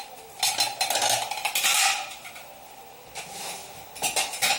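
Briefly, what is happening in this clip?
Metal pot lids and bowls clanking and clattering in irregular bursts as washed dishes are handled and stacked, over a steady faint hum.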